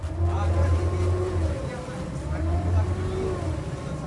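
Speedboat under way on its twin Honda outboard engines, with wind buffeting the microphone in two long swells.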